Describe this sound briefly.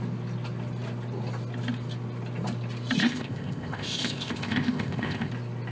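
Small hamsters scrabbling in a plastic exercise wheel and straw bedding: faint scratching and rustling.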